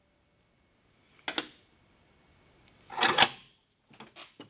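After about a second of silence, sharp metallic clicks, then a short clatter about three seconds in and a few lighter clicks near the end: hand tools and small brass hinge pieces being handled against a steel vise.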